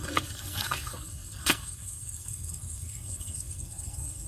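Footsteps wading through shallow muddy water: a few sharp squelches and splashes in the first two seconds, then only a faint low rumble.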